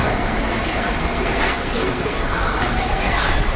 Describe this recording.
walking To MRT, Traffic Sound, Motorcycle Sound, Pedestrians on the road, Aircraft flying through, Binaural recordings, Zoom H4n+ Soundman OKM II